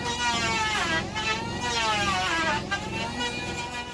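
Chainsaw cutting through a log, its engine pitch sagging under load and picking up again a few times.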